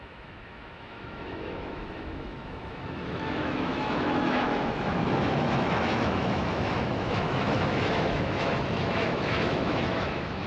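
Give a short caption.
Boeing 787-8's Rolls-Royce Trent 1000 turbofans at takeoff thrust as the airliner lifts off and climbs past.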